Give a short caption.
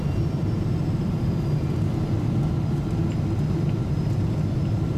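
Steady cabin noise inside a Boeing 777-200ER on its approach: engine and airflow rumble heard from a window seat beside the engine.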